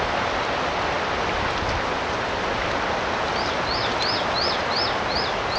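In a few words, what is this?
songbird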